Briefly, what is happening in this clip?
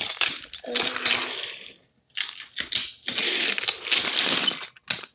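Small hard toy pieces clattering and clinking as they are rummaged through and handled, in repeated bursts of rattling.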